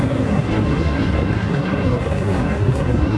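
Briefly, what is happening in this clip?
Double-stack container train's well cars rolling steadily past: a continuous loud rumble of steel wheels on rail with a repeating clickety-clack, and a thin steady high-pitched whine over it.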